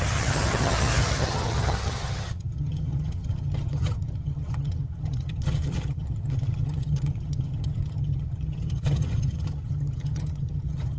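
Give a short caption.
A 4x4 off-road vehicle splashing through a muddy puddle.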